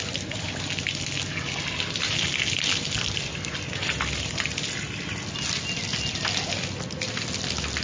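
Water running from an outdoor pipe tap and splashing onto the concrete drain below as people wash their hands and faces under the stream. A single sharp click comes near the end.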